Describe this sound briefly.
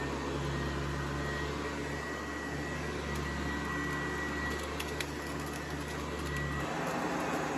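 Hoover Convertible U4101 upright vacuum cleaner running on carpet.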